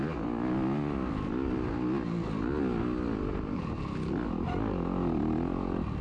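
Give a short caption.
Dirt bike engine heard up close from the bike itself, its pitch rising and falling over and over as the throttle is worked.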